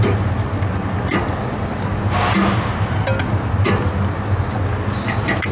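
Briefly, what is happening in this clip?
Metal kitchen tongs clicking against a grill grate and a ceramic plate as grilled shrimp are lifted off and set down.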